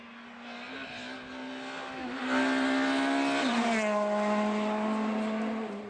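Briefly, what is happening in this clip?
Rally cars driven flat out past on a tarmac road, engines held at high revs.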